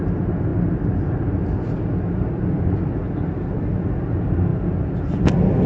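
Steady road and engine noise of a moving car, heard from inside the cabin. It grows louder about five and a half seconds in, just after a single click.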